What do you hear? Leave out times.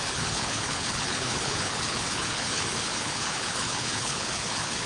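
Heavy rain pouring down steadily, an even dense hiss with no letup.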